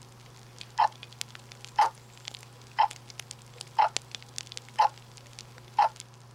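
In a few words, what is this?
ticking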